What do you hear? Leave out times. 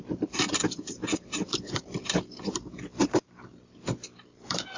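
Steel screwdriver tip scraping and clicking against a small 608Z ball bearing as it is pried, a little at a time, off the shaft of a vacuum cleaner motor rotor.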